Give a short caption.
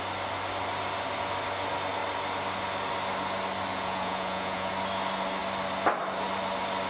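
Nozzle-type external vacuum packing machine running: its vacuum pump hums steadily while it draws air out of a foil bag held on the nozzle.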